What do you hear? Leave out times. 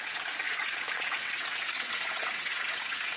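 Heavy rain falling steadily, with runoff pouring off a roof edge and splashing onto waterlogged ground.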